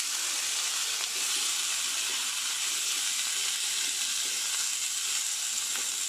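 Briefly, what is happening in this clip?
Yogurt-marinated chicken mince frying in hot oil in a pan, sizzling steadily as it is stirred with a silicone spatula.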